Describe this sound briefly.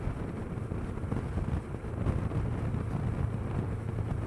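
Wind rushing over the microphone of a moving motorcycle, with the steady drone of the Kawasaki Versys 650's parallel-twin engine beneath it.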